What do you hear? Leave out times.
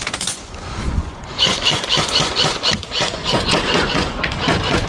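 Airsoft fire in a skirmish.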